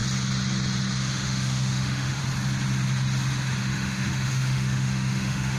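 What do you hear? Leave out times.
New Holland combine harvester's diesel engine and threshing machinery running steadily at a constant pitch as it works the rice paddy, growing slightly louder as it comes nearer.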